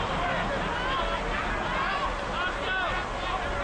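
Stadium crowd noise: a steady murmur of many spectators, with short high-pitched shouts and calls rising and falling over it.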